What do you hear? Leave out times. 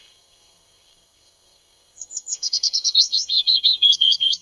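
A small songbird singing: faint chirps.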